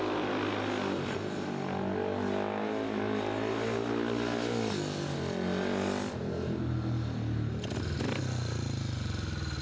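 A 500cc single-cylinder speedway motorcycle engine revving, its pitch rising and falling as the bike is ridden. It dips about five and a half seconds in, then drops to a throbbing idle near the end.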